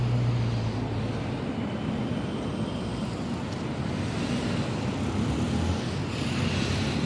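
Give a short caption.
Steady road traffic noise of a city street, with cars passing.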